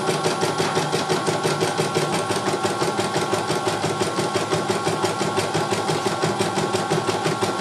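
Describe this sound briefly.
CNY E900 computerized embroidery machine stitching a design: a fast, steady needle rhythm with the hoop carriage moving.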